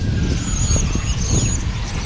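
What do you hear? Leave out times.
A flock of small birds chirping from the power lines over a low rumble of street traffic. A distant siren slowly rises and falls in the background.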